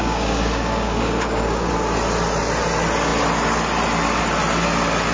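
Eicher 551 four-wheel-drive tractor's diesel engine running steadily under load, with a rotavator behind it churning dry soil.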